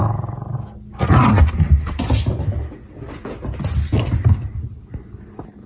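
Pomsky puppy growling in several short rough bursts as it tugs and chews a washcloth, with scuffling and sharp clicks between growls. The loudest growls come right at the start and about a second in.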